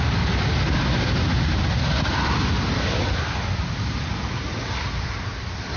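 Wind buffeting the microphone over the steady rush of a Boeing 737's jet engines as the airliner rolls along the airfield, easing off slightly toward the end.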